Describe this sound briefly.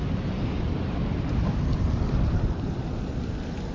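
Swellpro Splash Drone 4 quadcopter's propellers whining as it lifts off and climbs, the pitch of the motors wavering up and down.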